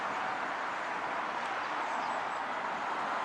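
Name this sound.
crane flock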